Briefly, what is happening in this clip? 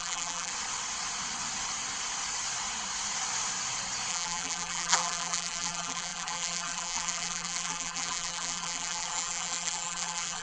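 Steady hiss, even and unbroken, with a few faint clicks scattered through it.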